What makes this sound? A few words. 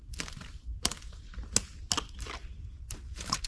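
footsteps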